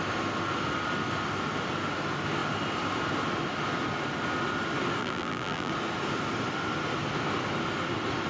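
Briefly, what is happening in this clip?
Waste-plastic pyrolysis plant running: a steady, loud machinery noise with a constant high whine over it.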